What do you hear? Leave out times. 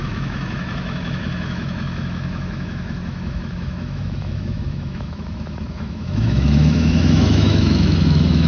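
Ford F-250's 7.3-litre turbo diesel V8 running as the truck drives on grass.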